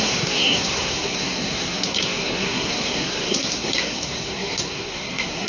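Water heating in a clay pot over a wood fire: a steady low noise of fire and simmering water, with scattered sharp crackles from the burning firewood, the loudest about one and a half, three and a half and four and a half seconds in.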